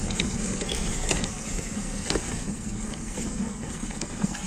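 Cycle rickshaw rolling over a rough, broken road: a steady low rumble from the wheels, with scattered rattles and clicks from its wooden and metal frame.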